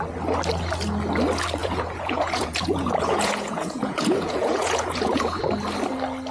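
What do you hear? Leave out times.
Kayak paddle strokes.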